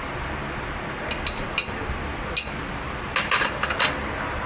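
Metal spoon clinking against ceramic plates while food is served, several short light clinks spread through the middle and latter part, over a steady low hum.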